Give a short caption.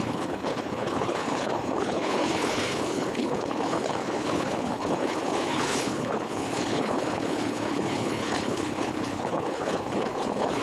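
Honda 250EX ATV's single-cylinder four-stroke engine running steadily under way on a dirt trail, with a few brief knocks and rattles.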